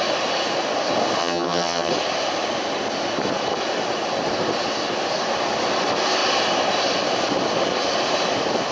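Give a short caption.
Boeing 747's four jet engines running at low taxi power as the aircraft taxis: a steady noisy rush with faint high whining tones over it.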